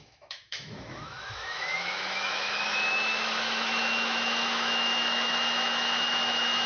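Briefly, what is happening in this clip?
A few handling knocks.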